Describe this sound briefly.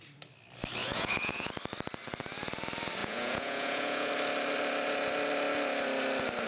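1/6 scale Duesenberg straight-eight model engine, four valves per cylinder, on its first run on propane.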